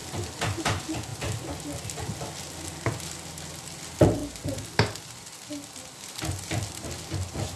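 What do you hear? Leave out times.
Fusilli pasta with grated cheese sizzling in a nonstick frying pan while a slotted spatula stirs and tosses it, scraping and clicking against the pan, with a few louder knocks. The cheese is being stirred in to melt.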